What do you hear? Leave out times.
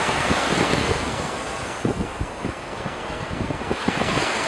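Ocean surf washing on a beach.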